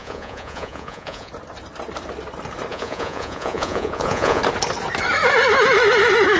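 Horse hooves clip-clopping, building in loudness, then a horse giving one long, wavering whinny over the last second and a half.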